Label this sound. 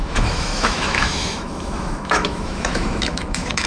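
handling noise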